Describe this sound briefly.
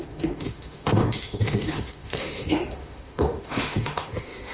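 Hand tools working leather: irregular short snips, scrapes and clicks.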